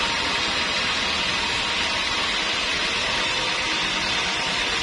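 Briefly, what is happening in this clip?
Sawmill band saw running and cutting lengthwise through a teak log as the carriage feeds it along the blade. It makes a steady, unbroken whine and hiss at an even level.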